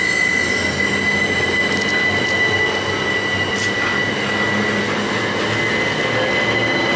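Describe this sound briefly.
Southeastern Class 375 Electrostar electric train pulling out and accelerating away.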